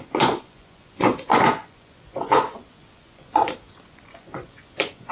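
Glass nail polish bottles knocking and clinking against a clear acrylic display rack as they are lifted out and set back down, about ten light knocks at irregular intervals, some in quick pairs.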